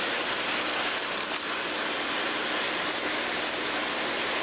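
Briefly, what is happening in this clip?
Engine of a homemade cone-screw wood splitter running steadily at a constant speed while logs are fed onto the spinning cone.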